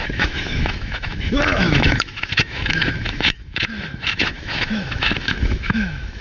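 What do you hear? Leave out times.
Skis scraping and carving on firm snow through a series of steep turns, in uneven surges, with the skier's heavy breathing and grunts between them.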